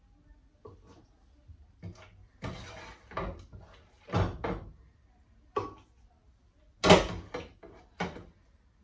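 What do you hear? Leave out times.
A plastic spoon scraping and knocking against a pan and a glass blender jar as fried chiles are scooped into the blender. It comes as a string of separate clatters and scrapes.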